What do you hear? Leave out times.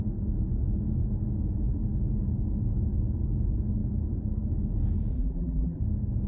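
Steady low rumble inside the cabin of a BMW i4 M50 electric car, with no engine note: road and tyre noise while driving. Faint short hisses come and go over it.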